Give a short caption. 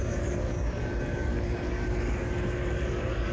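Whine of a radio-controlled model ferry's motors, a steady pitched hum that rises in two steps as the boat throttles up and speeds away, over a steady low rumble.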